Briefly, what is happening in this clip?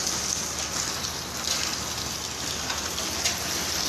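Rain falling steadily, a continuous hiss.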